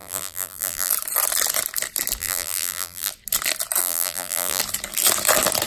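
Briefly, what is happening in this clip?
Foil-lined wrapper of a Topps Chrome baseball card pack being torn open and handled.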